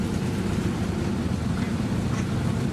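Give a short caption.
A packed mass of grey mullet thrashing and leaping in a net hauled tight, making a dense, continuous churning splash, with a low steady boat-engine drone underneath.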